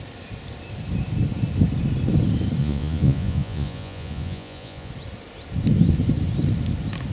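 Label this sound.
bird call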